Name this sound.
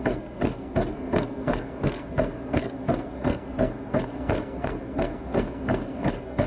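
knocking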